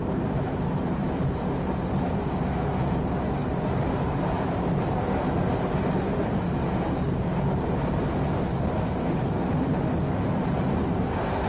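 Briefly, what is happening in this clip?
Train running at speed heard from inside the driver's cab: a steady drone of engine and wheels on the rails.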